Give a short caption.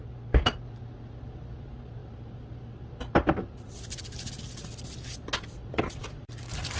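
A hand in a disposable plastic glove tossing cut cucumber chili peppers with seasoning paste in a bowl.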